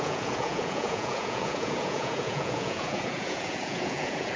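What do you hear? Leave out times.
A mountain stream rushing in a steady, even flow over bedrock slabs and small whitewater cascades.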